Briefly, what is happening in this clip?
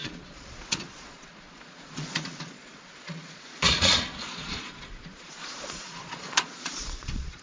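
Scattered clicks, knocks and rustling of objects being handled.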